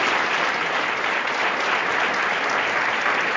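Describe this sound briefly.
Concert audience applauding: steady, dense clapping from many hands.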